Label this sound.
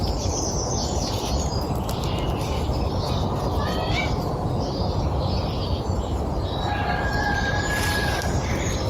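bird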